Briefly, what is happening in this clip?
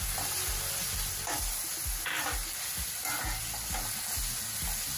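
Sliced onion and tomato sizzling as they are sautéed on high heat in a steel kadhai, stirred with a metal spatula that scrapes and clinks against the pan now and then.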